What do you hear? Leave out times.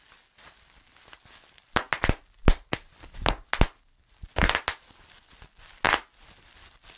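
Bubble wrap being popped.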